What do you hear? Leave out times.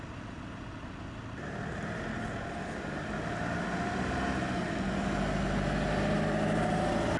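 Outdoor sound at a road-accident scene in short cut-together shots.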